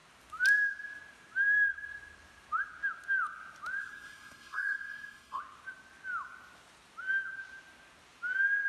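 A series of about ten clear whistled notes. Each note is held at one pitch with a quick slide up at the start and down at the end, and some come in quick pairs.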